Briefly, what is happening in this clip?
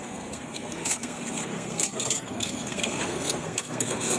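Street ambience: motor traffic running past and faint distant voices, with a few sharp clicks and clinks scattered through.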